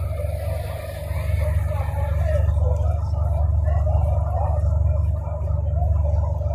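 Steady low drone of a passenger riverboat's engine running underway.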